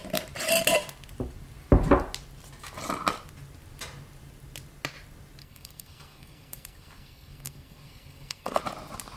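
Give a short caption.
Kitchen food-preparation sounds: scattered knocks and short bursts of clatter from dishes and utensils being handled.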